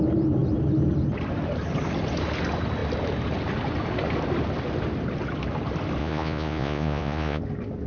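Steady rushing noise of wind and sea water at a rocky shoreline, starting suddenly about a second in and cutting off near the end.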